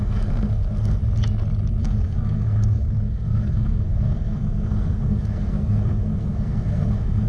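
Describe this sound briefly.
Wind buffeting the microphone of a camera riding on a road bike: a loud, steady low rumble.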